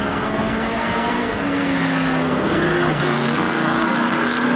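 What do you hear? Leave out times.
Several historic sports-prototype race cars pass one after another, their engines revving up and down through the gears. Their tyres hiss through standing water on a wet track.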